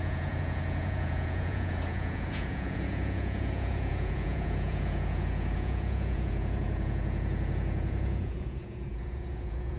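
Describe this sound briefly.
Wirtgen W1900 cold milling machine's diesel engine running steadily.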